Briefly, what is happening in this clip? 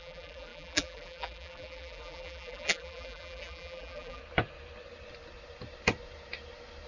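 Wood fire burning in a brick stove, quiet.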